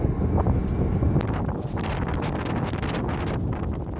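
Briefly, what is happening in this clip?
Wind buffeting the microphone on a sailing yacht's deck.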